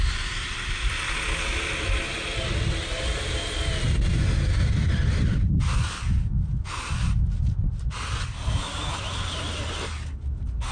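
24-volt cordless 4-inch mini chainsaw running with a motor whine and cutting through small branches and brush. From about five and a half seconds in, it stops and starts again several times in quick succession between cuts.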